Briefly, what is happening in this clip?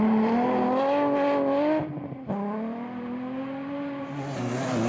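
Rally car engines revving hard, their pitch climbing and dropping again and again through gear changes and braking.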